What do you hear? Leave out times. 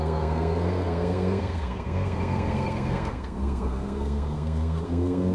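A vehicle engine accelerating, heard on board.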